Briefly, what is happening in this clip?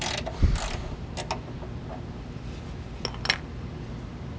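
Wrench working the oil-pan drain plug under a Ford truck: scattered metallic clicks and knocks.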